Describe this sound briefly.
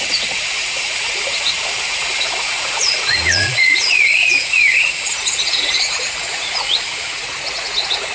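Chorus of small wild animals in a flooded swamp forest: many short chirps, often in quick runs, over a steady high hiss.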